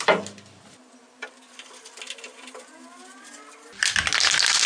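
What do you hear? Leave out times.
A cloth rubbed briskly over a cut PVC pipe shade, wiping it down before spray painting.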